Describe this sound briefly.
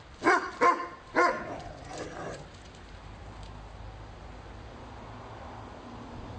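Bouvier des Flandres barking.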